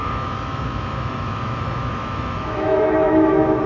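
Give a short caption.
Bombardier ALP-46A electric locomotive standing at the platform, its equipment giving a steady hum with a high whine.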